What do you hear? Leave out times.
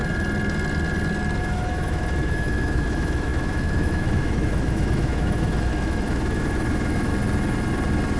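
Helicopter engine and rotor noise heard from inside the cabin: a steady drone with a constant high whine over it.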